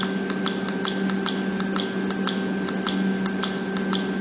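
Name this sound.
remote control button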